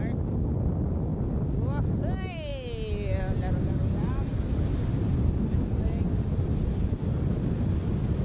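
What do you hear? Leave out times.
Wind buffeting the microphone of a camera carried by a cable-towed wakeboarder, with water rushing under the board.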